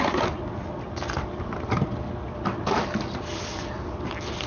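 Wrapped packs of baseball cards being handled: a few short rustles and taps as packs are pulled from the cardboard box and set down in stacks on the table.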